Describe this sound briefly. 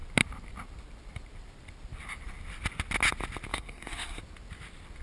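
Water lapping and splashing against a plastic kayak hull in irregular surges.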